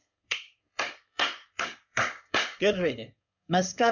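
Finger snapping: six sharp snaps at an even pace, about two and a half a second, then a short voiced sound.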